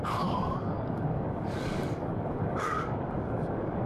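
A person breathing hard: three loud, breathy gasps spread across a few seconds, over a steady low rumble.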